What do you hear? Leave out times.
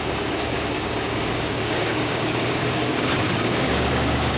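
MAN KAT military truck's diesel engine running as the truck drives along a dirt track, a steady low rumble mixed with road noise.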